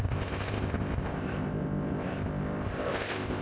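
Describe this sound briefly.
Double-stack intermodal container train rolling past at speed at close range: loud, steady wheel-on-rail noise, with the wake of air buffeting the microphone.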